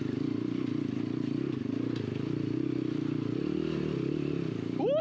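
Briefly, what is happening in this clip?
Apollo RFZ 125cc dirt bike's single-cylinder engine running under throttle on a rocky trail, starting abruptly.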